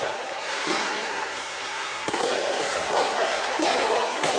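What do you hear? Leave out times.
Soft tennis rally.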